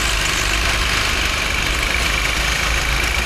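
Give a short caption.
Go-kart engine running steadily under the driver through laps of the track, its pitch wavering gently up and down, over a heavy low rumble.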